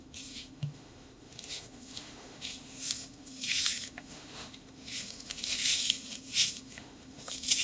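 Chef's knife slicing through the hard fat cap and silver skin of raw beef ribs: faint, short crackling strokes, louder and closer together in the second half.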